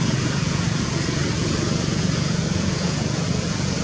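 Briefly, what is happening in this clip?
Steady low outdoor background rumble with a constant hiss, unchanging throughout and with no distinct calls or knocks.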